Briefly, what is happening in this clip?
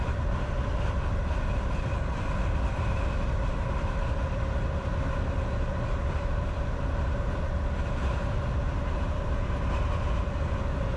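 Semi truck driving at a steady cruising speed: a continuous low engine and road rumble with a steady whine over it.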